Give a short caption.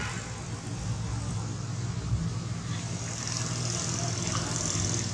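Road traffic going by, motorbikes and cars, a steady engine hum with tyre noise.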